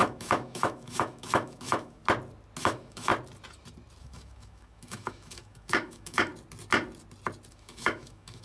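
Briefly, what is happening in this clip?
Kitchen knife cutting an onion on a bamboo cutting board.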